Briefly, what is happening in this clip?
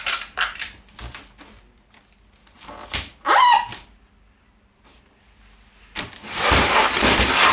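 Wrapping paper rustling and crinkling in short bursts as it is handled and folded around a large box.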